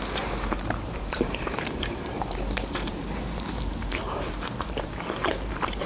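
Close-miked biting and chewing of a pan-fried khinkali dumpling dipped in tomato sauce, with wet mouth sounds and scattered sharp little clicks of the fried dough.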